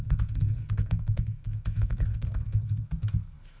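Fast typing on a computer keyboard: a quick, uneven run of key clicks that dies away about half a second before the end.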